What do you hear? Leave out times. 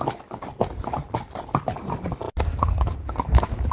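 Several horses' hooves clip-clopping at a walk on a wet tarmac road, a steady run of overlapping clops.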